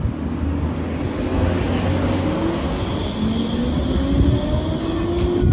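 Electric rack-railway railcar pulling away, its traction drive giving a whine that climbs in pitch in repeated steps as it accelerates, over a low running hum.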